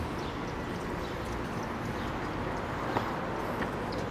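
Steady city-street background noise with a few faint ticks and a sharper click about three seconds in.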